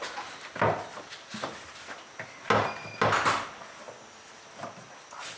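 Hard plastic knocks and creaks as the M3's loosened intake airbox is worked upward off its throttle bodies: a few sharp knocks, the loudest about two and a half seconds in, with a short squeak among them.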